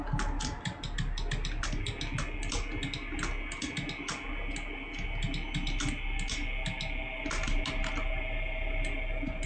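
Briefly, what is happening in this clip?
Computer keyboard keys and mouse buttons clicking in quick, irregular runs throughout, over a steady low hum.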